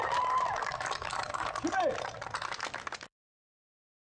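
A crowd applauding, dense rapid clapping mixed with a few voices calling out. The applause fades, then cuts off abruptly a little past three seconds in.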